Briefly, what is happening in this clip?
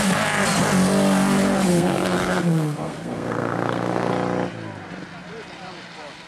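Rally cars driven flat out on a gravel stage one after another, among them a Subaru Impreza and a Renault Mégane coupé. Each engine climbs in pitch, drops sharply at a gear change and climbs again, over and over.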